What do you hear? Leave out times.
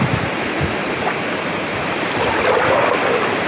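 Steady rush of wind over the microphone with small waves lapping at the water's edge.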